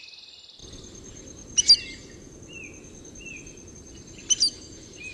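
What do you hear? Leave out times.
Tropical forest ambience: assorted birds chirping and calling.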